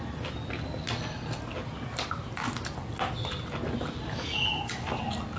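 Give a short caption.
A person eating by hand, chewing and biting food that includes raw leunca berries, with many irregular sharp crunches and mouth smacks.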